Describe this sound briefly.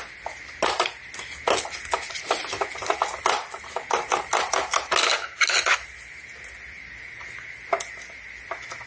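Irregular clicks and knocks of hard plastic parts and a screwdriver as a Black & Decker Pivot handheld vacuum's plastic housing is unscrewed and taken apart.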